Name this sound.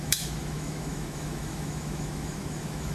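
hand tools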